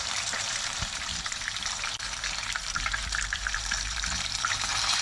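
Masala-coated fish slice shallow-frying in hot oil: a steady sizzle with crackling pops as it is pressed down with a steel spoon to drive out its water. The sizzle grows a little louder partway through.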